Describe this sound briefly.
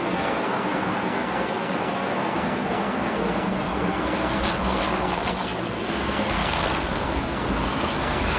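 A pack of NASCAR Camping World Series race trucks running at speed, their V8 engines blending into a loud, steady drone.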